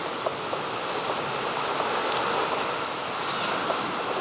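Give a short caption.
Steady wash of small waves and wind along the shore.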